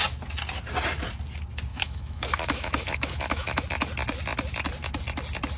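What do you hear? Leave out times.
Hand trigger spray bottle being pumped, squirting liquid up onto a truck's front suspension.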